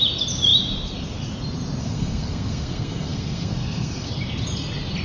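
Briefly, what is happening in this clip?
Birds chirping.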